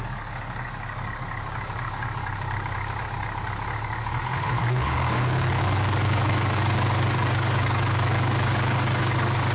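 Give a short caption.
Carburetted V8 engine running steadily and loudly.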